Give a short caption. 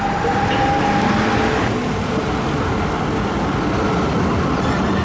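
A Zürich Tram 2000 (Be 4/6) tram rolls up and passes close by on street track, with a rolling rumble that grows louder.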